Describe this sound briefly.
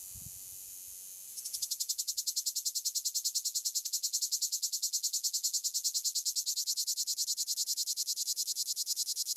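Cicadas singing.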